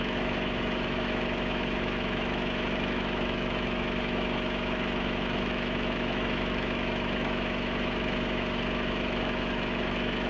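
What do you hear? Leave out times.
Film projector running: a steady mechanical whir that does not change.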